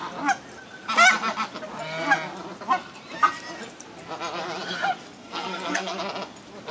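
A mixed flock of geese (swan geese, cackling geese and lesser white-fronted geese) honking repeatedly while feeding. Short, sharp honks come one after another in the first half, then longer quavering calls follow.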